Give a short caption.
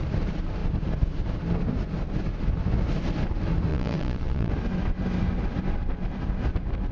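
Mercury Verado outboard engines running at high speed on planing boats, a loud steady engine rumble mixed with wind and water rush.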